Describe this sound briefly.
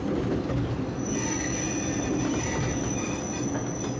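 Train running along jointed track and over points, with a steady rumble and clatter.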